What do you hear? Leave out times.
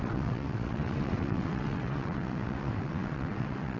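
Ocean surf breaking and washing up a sand beach.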